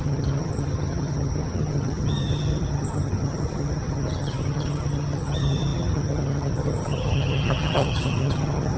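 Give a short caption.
Outdoor summer ambience.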